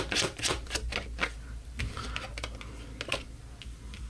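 A tarot deck shuffled by hand: a fast run of sharp card clicks in the first second, slowing to a few scattered clicks, then one crisper click about three seconds in as a card is laid on the spread.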